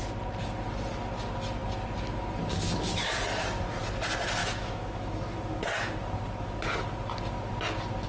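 A plastic dough scraper and hands working along a floured worktop, lifting and rolling a sheet of dough: about five short scraping, rustling strokes. A steady faint hum runs underneath.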